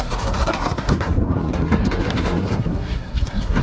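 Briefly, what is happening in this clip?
Wind buffeting the microphone, with scattered knocks and rattles of housewares being shifted by hand from one pallet box to another.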